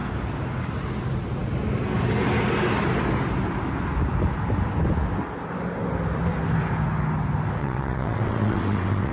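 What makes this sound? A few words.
traffic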